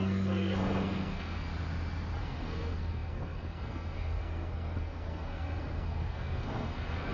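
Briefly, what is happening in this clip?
Propeller engine drone of a skydiving jump plane heard inside the cabin: a loud steady low hum with an overtone.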